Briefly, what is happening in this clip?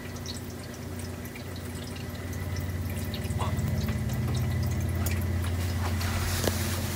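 Aquarium hang-on-back filter running: a steady low motor hum with water trickling and dripping from its outflow.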